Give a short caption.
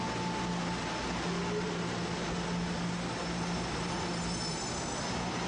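Steady vehicle rumble and rolling noise with a low, steady hum.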